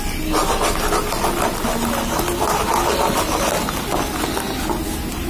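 Thick batter being beaten by hand in a steel bowl: a quick, irregular run of soft wet slaps and squelches as the hand whips it to make it light and airy.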